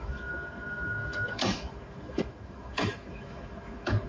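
Three sharp clicks, the second and third under a second apart, over faint room tone. A faint steady high tone sounds for about a second before the first click.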